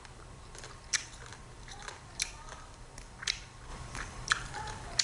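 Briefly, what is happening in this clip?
Chewing small limes.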